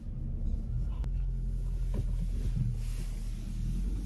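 Car engine idling, heard inside the cabin as a low, steady rumble.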